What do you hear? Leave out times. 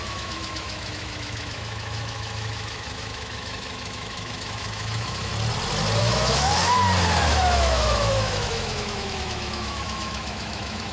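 1974 Steyr-Puch Pinzgauer 710K's air-cooled four-cylinder engine running as the vehicle is driven.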